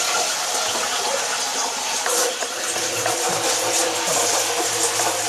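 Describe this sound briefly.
LG Direct Drive front-loading washing machine turning a wet, sudsy load: steady water sloshing and splashing in the drum, with a low hum that comes and goes.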